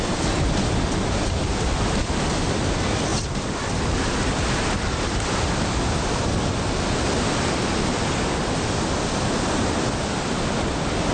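Strong wind rumbling steadily on the microphone over breaking surf washing up the beach.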